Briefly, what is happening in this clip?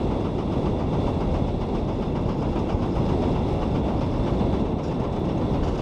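Solar race car driving on a track, heard from a camera on the car's body: steady rumbling wind and road noise on the microphone.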